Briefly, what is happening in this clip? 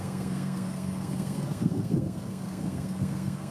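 Motorboat engine droning steadily as the boat runs across the water towing a water-skier, with gusts of wind buffeting the microphone.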